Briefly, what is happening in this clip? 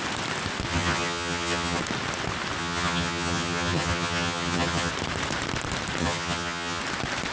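Steady rain falling on forest foliage and rock.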